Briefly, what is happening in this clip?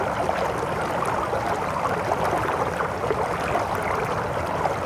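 Mississippi River water flowing steadily, an even rushing sound with no pauses or sharp knocks.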